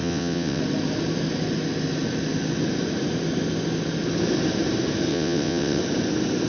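JCB backhoe loader's diesel engine revving up and running hard as the backhoe arm is worked. Its pitch steps higher about four and a half seconds in.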